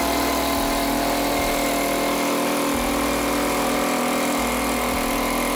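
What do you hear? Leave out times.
Small 2.5 hp outboard motor running at full throttle.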